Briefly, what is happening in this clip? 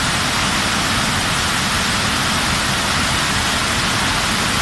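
Water rushing down a dam's concrete spillway through raised shutter gates, a flood release after heavy rain: a steady, even rush of falling and churning water that does not change.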